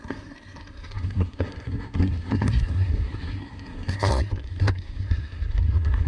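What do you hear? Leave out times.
Rumble of a camera moving along a forest dirt trail: heavy low wind and vibration noise on the microphone, with frequent sharp knocks and rattles from bumps.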